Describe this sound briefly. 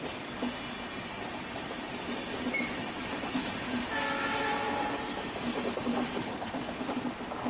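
Express train coaches rolling past with a steady clickety-clack of wheels over rail joints.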